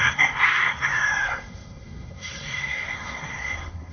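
Stray tabby cat meowing for food: a loud, long meow near the start, then a quieter, steadier drawn-out call about halfway through.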